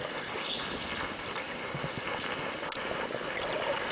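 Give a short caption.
Muffled water sloshing and bubbling heard underwater as a swimmer moves right up against the camera.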